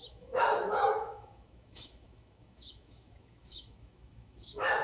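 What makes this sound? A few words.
dog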